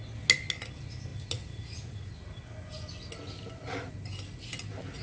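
Metal spoon scraping and clinking against an amber glass bowl while rice and fried egg are stirred and scooped. A sharp clink about half a second in is the loudest, with a few lighter clinks after it and again near the end.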